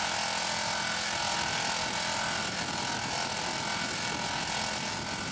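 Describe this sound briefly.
Small engine of a backpack suction pump running steadily, drawing air through a sampling tube and filter to collect explosive vapour for remote explosive scent tracing.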